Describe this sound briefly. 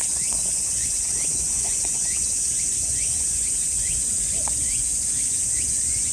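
Steady, high-pitched insect chorus.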